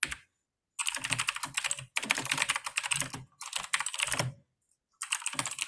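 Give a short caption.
Fast typing on a computer keyboard, in four or five quick runs of keystrokes separated by brief pauses.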